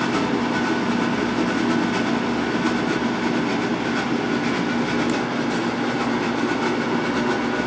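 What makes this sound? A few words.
mechanical hum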